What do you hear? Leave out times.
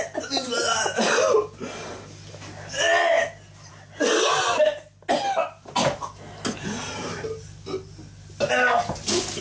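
A man coughing and retching in repeated harsh bursts with short gaps between them: a gag reaction to swallowing a foul drinking-dare concoction that includes cat food.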